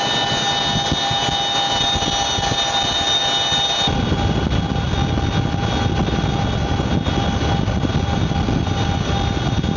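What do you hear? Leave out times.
Boeing CH-47 Chinook tandem-rotor helicopter with its twin turboshaft engines running.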